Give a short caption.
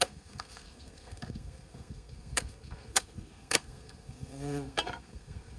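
Machete chopping the husk off a young green coconut.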